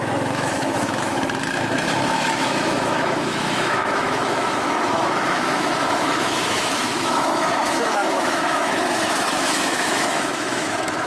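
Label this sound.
motorcycle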